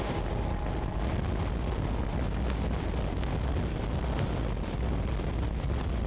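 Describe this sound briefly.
Vintage Fiat race car's engine running at racing speed, heard from inside the cockpit with heavy wind buffeting on the microphone. The engine note rises and falls faintly under the wind.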